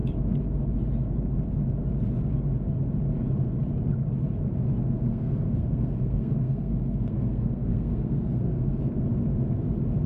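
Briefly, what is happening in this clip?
Steady engine and airflow drone inside the passenger cabin of an Airbus A330-300 at cruise, even and unchanging, deep rather than high.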